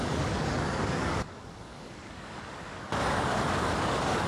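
Steady rushing noise of wind on the microphone and the fast glacial river below a swing bridge. It drops abruptly quieter about one and a half seconds in and comes back louder a second and a half later.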